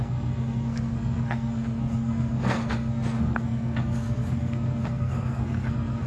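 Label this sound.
engine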